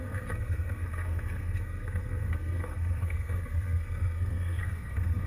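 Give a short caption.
1988 Jeep Wrangler YJ's engine running at low revs while crawling over a rocky trail, a steady low rumble that swells and eases with the throttle, with a few knocks from the vehicle on the rocks.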